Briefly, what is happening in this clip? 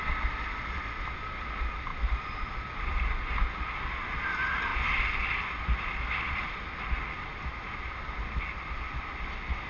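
Wind buffeting the microphone of a camera riding on a moving bicycle: a steady, uneven low rumble with road noise underneath.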